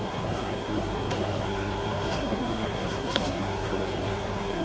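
Steady low hum and hiss of room tone, with a faint high whine and a few soft ticks about a second apart.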